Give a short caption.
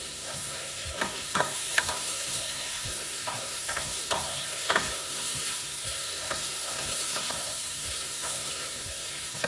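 Chicken pieces and sliced onion sizzling in oil in a stainless steel sauté pan, stirred with a wooden spoon that knocks and scrapes against the pan again and again.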